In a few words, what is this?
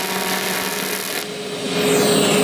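TIG welder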